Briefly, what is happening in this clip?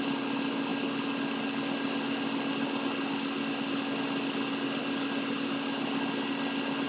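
Chopped onions sizzling in hot oil and melted ghee in a pot, a steady hiss over a steady motor-like hum.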